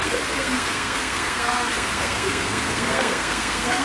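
Water running over a small river weir: a steady, even rushing hiss, with faint voices in the background.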